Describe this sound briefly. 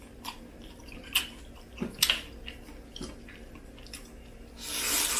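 Eating Cajun-style crawfish: scattered small cracks and clicks of shells being broken and peeled.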